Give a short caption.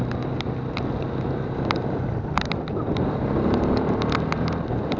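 Small motorcycle running at road speed in heavy rain, under a rush of wind and rain noise, with many sharp ticks of raindrops striking the microphone.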